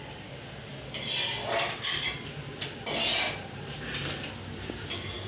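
Steel slotted spoon scraping and clinking against a steel kadai as crisp fried onions are scooped out of the frying oil, in three bouts about a second, three seconds and five seconds in.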